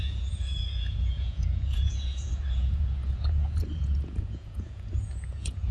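Macaques chewing and biting soft fruit, a scatter of wet smacks and small clicks over a steady low rumble, with one sharper click about five and a half seconds in.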